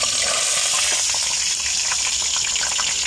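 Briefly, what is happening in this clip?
A fish frying in hot oil in a wok over a wood fire.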